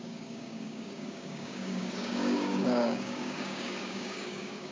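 A passing motor vehicle's engine. It grows louder over about a second, revs up briefly about three seconds in, then drops away.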